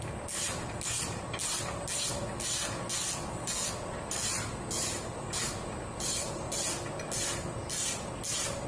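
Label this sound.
ratchet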